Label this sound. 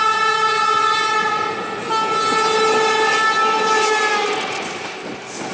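train horn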